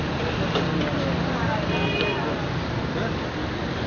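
Busy street ambience: steady traffic noise under background voices, with a few light clinks and a short ringing clink about two seconds in.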